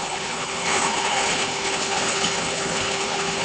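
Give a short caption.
Log band sawmill running with a steady hum and whine as its band saw blade cuts lengthwise through a log to slice off a board.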